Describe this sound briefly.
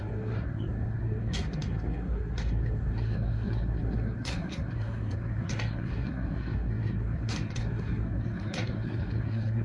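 Boat engine running with a steady low hum.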